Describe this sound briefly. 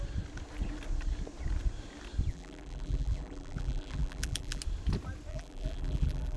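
Mountain bike riding down a dirt singletrack: a steady low rumble with irregular thumps and rattles as the bike rolls over the bumpy trail.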